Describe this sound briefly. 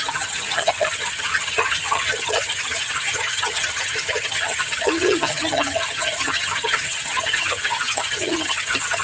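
Water of an irrigation channel flowing and trickling steadily.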